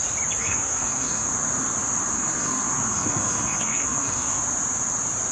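Steady, high-pitched drone of an insect chorus, with a faint short chirp about every three seconds.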